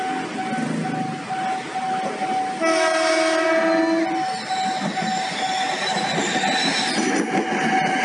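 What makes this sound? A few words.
train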